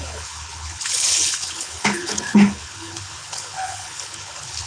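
Handling noise while bonsai wire and branches are worked by hand: a short rustle about a second in, then two sharp knocks about half a second apart, the second the louder.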